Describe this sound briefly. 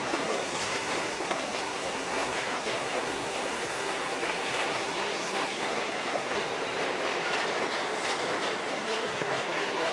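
R68 subway train departing an underground station and running past at speed. Its wheels make a steady rumble and clatter over the rail joints, with some wheel squeal.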